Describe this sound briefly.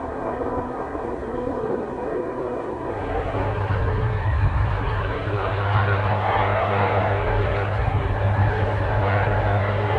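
Airbus A330 Voyager's twin Rolls-Royce Trent turbofans running steadily as the jet flies a low approach.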